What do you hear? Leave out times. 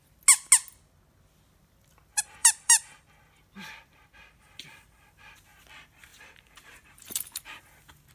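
Squeaker in a plush duck dog toy: two short, high squeaks.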